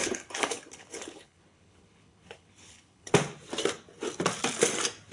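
Plastic handling noises from a laptop and its removed battery being moved about on a bench: scraping, rustling and light clicks in two busy stretches, with a quiet gap and a single click in the middle.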